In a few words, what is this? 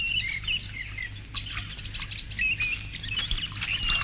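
bird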